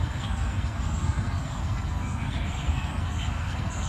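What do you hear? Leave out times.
Horse moving over an arena's sand footing: dull hoofbeats over a steady low rumble.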